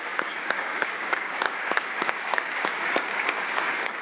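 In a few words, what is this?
applause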